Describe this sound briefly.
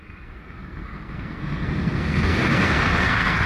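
Locomotive-hauled Intercity passenger train passing at speed.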